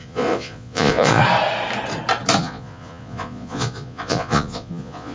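Scattered clicks and knocks of hands working inside a desktop PC case, unlatching and pulling a DDR2 memory stick from its motherboard slot. The sharpest knock comes about a second in, with a few more near the end.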